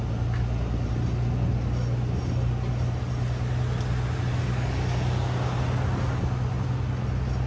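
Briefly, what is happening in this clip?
Double-decker tour bus's engine running with a steady low drone while the bus is under way.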